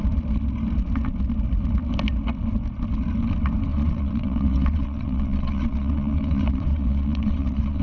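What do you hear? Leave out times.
Mountain bike rolling over a dirt trail, heard through a bike-mounted camera: a steady low rumble of wind on the microphone and tyres on dirt, with scattered clicks and rattles from bumps.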